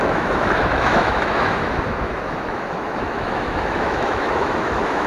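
Sea waves washing and breaking over shoreline rocks, a steady rush of surf that swells and eases.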